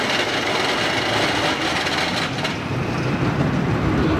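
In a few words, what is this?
roller coaster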